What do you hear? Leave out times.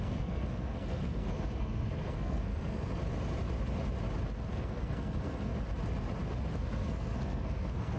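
Waterfall: falling water making a steady, loud rushing noise, heaviest in the low end.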